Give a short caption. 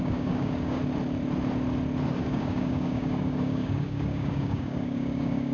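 Kawasaki Ninja 400's parallel-twin engine running at a steady highway cruise, its pitch dipping slightly and recovering a few times with small throttle changes, under constant wind and road noise.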